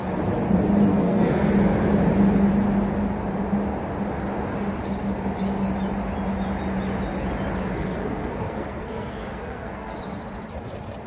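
Low rumble of a passing vehicle with a steady hum, slowly fading away. A few faint high bird chirps come through near the middle and again near the end.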